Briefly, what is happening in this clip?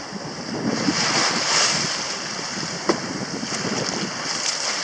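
Sea water rushing and splashing along the hull of a sailing yacht under way, with wind over the microphone, the noise swelling and easing in surges.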